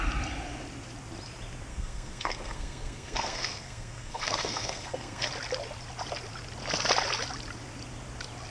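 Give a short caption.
A hooked fish splashing at the water's surface in short, scattered bursts beside a small inflatable pontoon boat, with water lapping.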